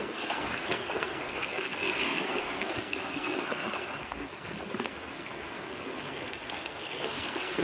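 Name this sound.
water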